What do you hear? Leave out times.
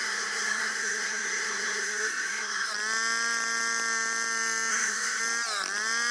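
Large two-stroke chainsaw running at full throttle, ripping lengthwise through a santol log in a freehand milling cut.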